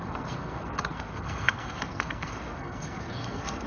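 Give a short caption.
Rigid plastic cable duct scraping and knocking against soil as it is fed down into a garden trench, with scattered small clicks.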